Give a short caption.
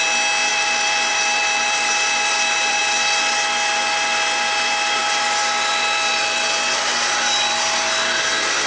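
FPEC vacuum paddle blender's motor and pump machinery running under test, a steady loud machine noise with a whine of several steady tones.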